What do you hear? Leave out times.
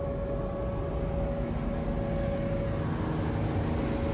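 Road and wind noise at highway speed with a Peterbilt semi truck's diesel engine and tyres running right alongside.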